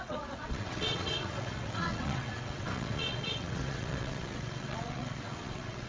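A small motorized market cart running with a steady low engine rumble, sounding two bursts of short high beeps about two seconds apart, over the chatter of a busy fish market.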